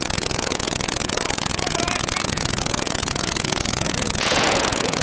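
Loud, heavily distorted crackling noise from an overloaded recording. A brighter hissing surge comes about four seconds in and lasts about a second.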